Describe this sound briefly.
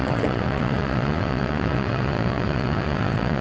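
Steady low rumbling noise with no rhythm or pitch, even in level throughout.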